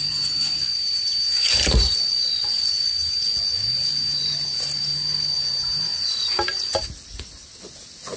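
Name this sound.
insect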